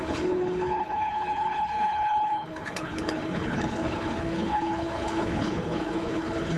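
Wooden goods vans rolling slowly past at close range, their running gear rumbling, with drawn-out metallic squealing tones throughout and a few sharp clanks about two and a half seconds in.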